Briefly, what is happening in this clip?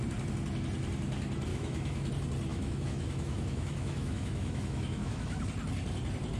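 Engines running steadily: a loud, low drone made of several steady tones.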